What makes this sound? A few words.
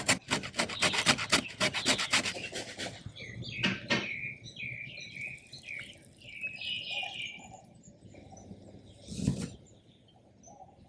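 grater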